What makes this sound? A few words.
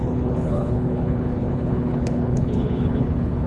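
traffic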